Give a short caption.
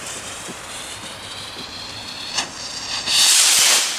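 Firework rocket in flight.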